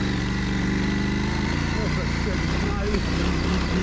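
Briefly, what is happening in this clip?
Adventure motorcycle engine climbing a rocky trail, its revs rising and falling with the throttle, with a few sharp knocks as the tyres hit loose rock.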